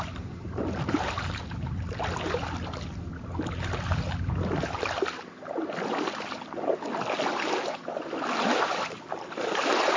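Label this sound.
water splashing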